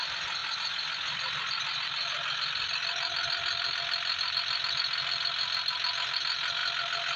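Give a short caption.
International school bus's diesel engine idling steadily.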